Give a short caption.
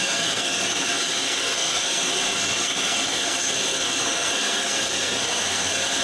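Hyundai-Kia SKT-21LMS CNC lathe running with a turret tool at the face of a disc held in the main spindle chuck: a steady machine noise with a high whine.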